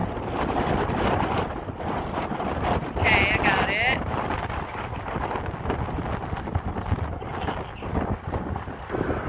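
Wind buffeting the phone's microphone in an uneven rumble throughout, with a brief high-pitched voice about three and a half seconds in.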